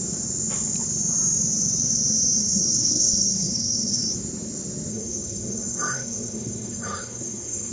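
A bird calling three times, short calls about a second apart in the second half, over a steady high-pitched hiss and a low outdoor rumble.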